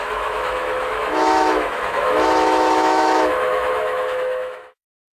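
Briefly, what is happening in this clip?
Steam locomotive chime whistle blowing three blasts, long, short, long, over the low rumble of a running train.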